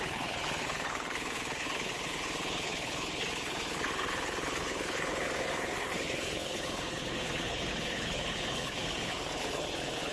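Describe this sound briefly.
Single-cylinder diesel engine of a tak tak, a two-wheeled farm tractor, running steadily under way in gear.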